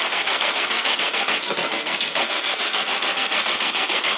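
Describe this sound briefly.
Spirit box (radio-sweep ghost-hunting device) scanning through radio stations.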